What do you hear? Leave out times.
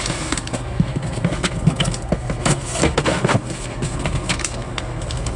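Cardboard shipping box being handled and opened by hand: fingers scraping, tapping and rustling on the cardboard and its plastic packing-slip pouch.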